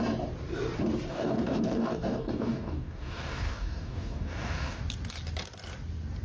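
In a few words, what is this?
wok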